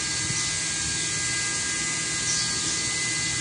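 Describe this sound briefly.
Steady machine hum with a constant high whine over a low rumble, and a few faint, brief high chirps.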